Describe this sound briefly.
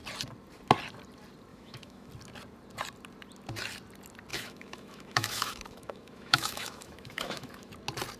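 Raw chicken drumsticks being stirred and turned in thick, wet flour batter in a metal bowl: irregular wet squelches and sharp clicks.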